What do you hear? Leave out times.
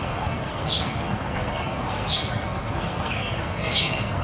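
A flock of small songbirds chirping, with many short, sharp chirps coming in quick clusters throughout, over a steady low background rumble.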